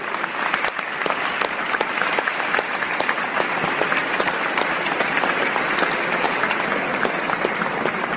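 An auditorium audience applauding steadily, many hands clapping close to the microphone.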